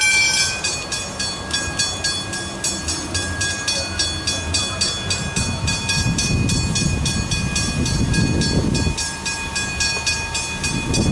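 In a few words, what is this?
crossing bell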